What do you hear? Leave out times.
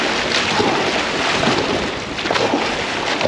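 Dragon boat crew paddling hard: many paddle blades repeatedly striking and splashing through the water, over a constant rush of water along the hull and wind on the microphone.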